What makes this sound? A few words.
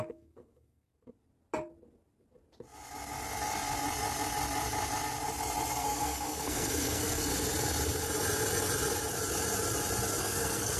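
stand mixer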